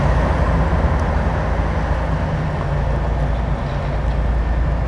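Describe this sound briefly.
Heavy diesel trucks running at low speed as they drive past and manoeuvre.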